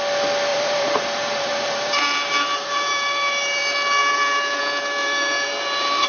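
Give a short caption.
Table-mounted router running with a steady high whine as a pine board is fed along the fence past the bit. The cutting noise shifts several times over the passes.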